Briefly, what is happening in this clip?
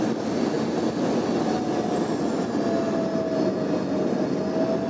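Cabin noise of an Embraer 145 on final approach: the rear-mounted Rolls-Royce AE3007 turbofans whining steadily over a constant rush of airflow.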